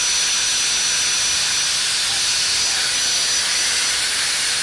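Makita angle grinder running free at full speed with a steady, high-pitched whine, on a replacement bearing taken from a Bosch grinder.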